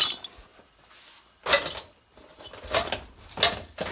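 Metal hole saws and drill bits clinking and rattling against each other as a hand rummages through a zippered canvas tool pouch: a sharp clatter at the start, another about a second and a half later, then a longer stretch of handling near the end.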